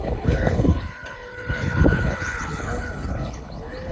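An animal's long drawn-out call, held on one slightly falling pitch for about two and a half seconds, with a sharp knock partway through.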